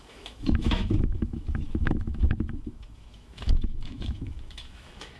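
Handling noise as the camera is picked up and carried: heavy rubbing, knocking and bumping against the microphone from about half a second in until about three and a half seconds in, then quieter.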